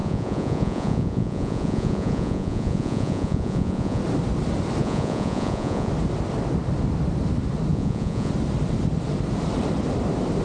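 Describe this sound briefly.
Rough surf breaking and churning in foamy whitewater, a steady low rush of water, with heavy wind buffeting the microphone.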